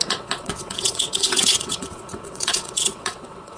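Irregular small plastic clicks and creaks from the orange bandana piece of a Turtles of Grayskull Michelangelo action figure being twisted round on its head, a little stiff to turn. The clicks cluster about a second in and again near three seconds.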